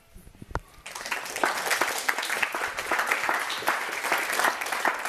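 A small audience clapping, starting about a second in and carrying on steadily as a thick patter of many hands.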